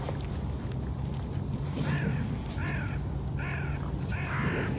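Crows cawing: four harsh calls, about one a second, starting about two seconds in.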